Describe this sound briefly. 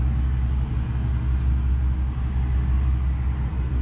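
Steady low rumble of motor engines in city street traffic, holding even throughout with no sudden events.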